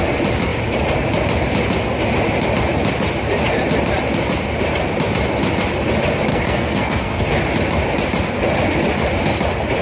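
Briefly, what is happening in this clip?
Diesel locomotive of a passenger express passing close by.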